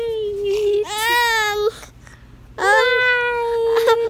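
Toddler's voice in two long, drawn-out high calls. The first is held steady for a couple of seconds, and the second starts late with an upward swoop and is held to the end.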